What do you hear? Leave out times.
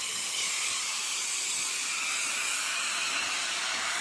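Steady loud hiss of steam escaping from the LNER A4 Pacific steam locomotive Sir Nigel Gresley as it stands.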